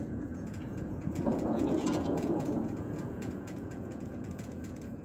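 Cable car cabin running along its cable, a low rumbling noise that swells about one and a half seconds in and then slowly fades.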